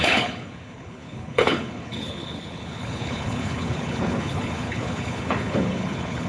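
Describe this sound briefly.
Steady rumbling noise on the deck of the SS Badger car ferry as it docks.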